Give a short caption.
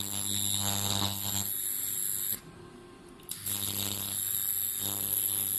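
Ultrasonic cavitation head of a vacuum roller cavitation machine running with water on its face: a steady electric buzz with a high whine and a hiss.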